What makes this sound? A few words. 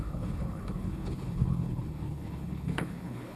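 vehicle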